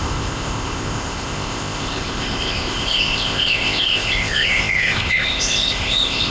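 Outdoor ambience: a steady low rumble, with small birds chirping and whistling from about two and a half seconds in, growing louder.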